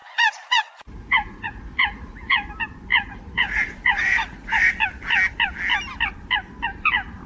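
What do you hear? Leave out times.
Eurasian coots calling.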